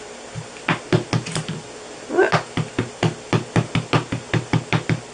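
Ink pad dabbed repeatedly onto a rubber stamp mounted on an acrylic block to re-ink it: a quick run of light taps, about five a second, starting about half a second in and stopping just before the end.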